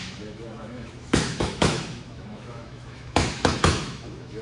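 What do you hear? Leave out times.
Boxing gloves landing on focus mitts.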